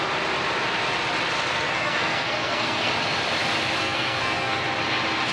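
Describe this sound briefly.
Several diesel-electric freight locomotives passing in a multi-unit lash-up, engines running with a steady drone over wheel rumble on the rails.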